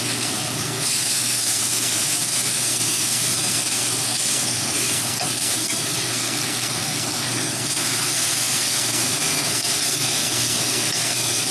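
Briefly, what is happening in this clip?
Kurobuta pork steak pieces sizzling on a hot teppanyaki griddle, a steady hiss that swells louder at times. A few sharp clicks and scrapes come from the metal spatula and fork working the meat, over a steady low hum.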